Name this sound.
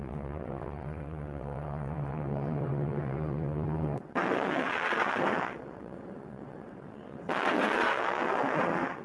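attack helicopter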